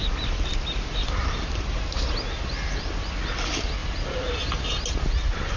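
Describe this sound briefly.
Outdoor woodland ambience: birds chirping in short clusters, a steady low wind rumble on the microphone, and scattered light clicks.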